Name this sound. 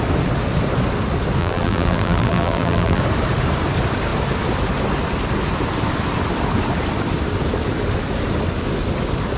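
waterfall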